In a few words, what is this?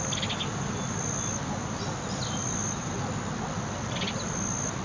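insects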